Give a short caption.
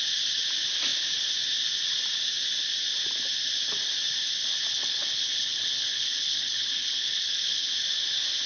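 A steady, high-pitched insect chorus with no break or change in level.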